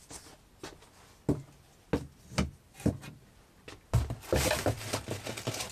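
Handling sounds: a few light knocks and taps as items are put down, then from about four seconds in, rustling of cardboard and plastic wrapping as hands dig into a shipping box.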